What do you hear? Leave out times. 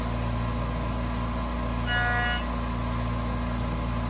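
CNC mill spindle with an end mill facing a metal plate on a 45-degree toolpath.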